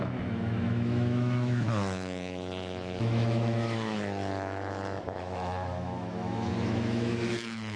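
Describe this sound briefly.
Racing motorcycle engines passing at speed on the track, their pitch rising and falling through the gears as one machine follows another.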